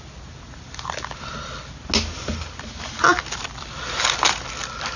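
Small handling noises of craft supplies: a sharp click about two seconds in and another short tap about a second later, then light rustling and crinkling of paper and fabric packaging near the end.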